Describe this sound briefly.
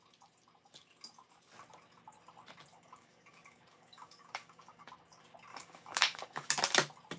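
Coffee maker brewing, with water dripping and hissing.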